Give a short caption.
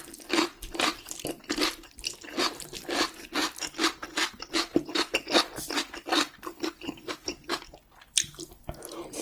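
Close-miked chewing as a person eats spoonfuls of rice mixed with biji (bean-curd-dregs) stew and kimchi. It comes as a run of many quick clicks and smacks.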